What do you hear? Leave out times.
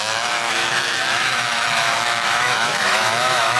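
Engines of several small off-road racing buggies revving up and down together as they race round a dirt track, their pitch rising and falling as the drivers go on and off the throttle.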